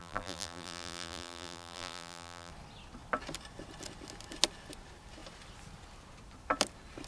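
Pittsburgh 3-ton low-profile floor jack being pumped by hand under a heavy boulder: a few sharp clicks and knocks, single or in close pairs, a second or more apart as the handle strokes.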